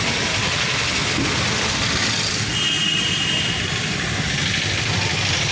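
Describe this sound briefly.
Steady vehicle noise as a small car creeps slowly around traffic cones at low engine revs, with faint voices in the background.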